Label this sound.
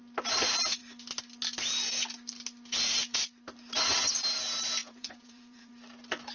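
cordless drill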